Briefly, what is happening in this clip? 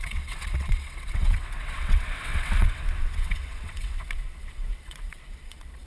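Downhill mountain bike running fast over a rough forest dirt trail, heard from a helmet-mounted camera: wind rumbling on the microphone, a steady rolling hiss, and frequent sharp knocks and rattles as the bike hits bumps.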